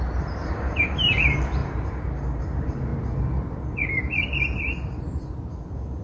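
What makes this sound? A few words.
bird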